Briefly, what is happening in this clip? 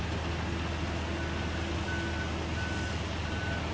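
Heavy diesel construction machinery running steadily.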